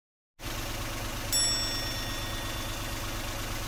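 Car engine running steadily with a low hum, cutting in abruptly after silence about half a second in. A single bright chime rings about one and a half seconds in and fades out.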